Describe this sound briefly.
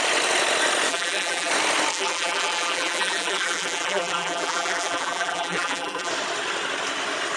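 Small single-cylinder diesel engine of a concrete mixer running steadily, driving the turning drum as it is loaded.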